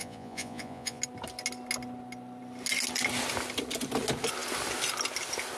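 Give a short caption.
Car keys jangling and clicking at the ignition as the key is worked to switch the car on.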